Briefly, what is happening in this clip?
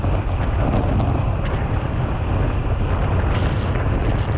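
Steady wind noise on a handlebar-mounted action camera's microphone as a road bike rides at about 50–55 km/h.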